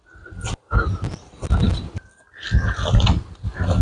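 Dry coconut fronds rustling and scraping in irregular bursts as an armful is carried, with footsteps and low bumps.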